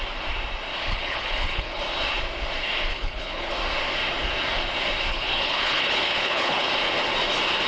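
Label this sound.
jet engine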